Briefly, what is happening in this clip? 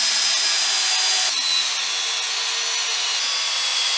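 Cordless drill driving screws into plywood.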